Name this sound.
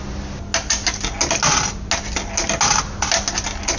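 clothes dryer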